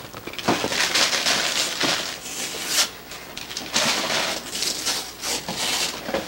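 Wrapping paper rustling and tearing in uneven bursts as a small child unwraps a present.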